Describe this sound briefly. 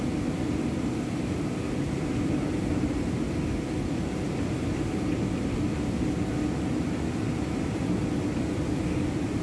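Palm oil mill machinery running: a loud, steady industrial din with a few faint steady hums through it.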